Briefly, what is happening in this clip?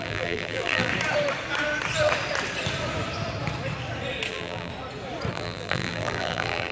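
Indistinct chatter of players and spectators echoing in a large gym, with occasional thuds of a volleyball bouncing on the court floor and a few brief high squeaks.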